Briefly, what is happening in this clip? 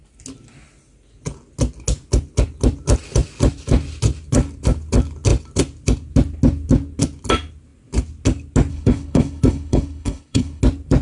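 Walnuts being pounded with a pestle in a small brass mortar.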